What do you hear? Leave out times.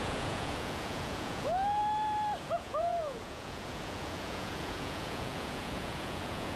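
Waterfall cascading over rock slabs: a steady, dense rush of water.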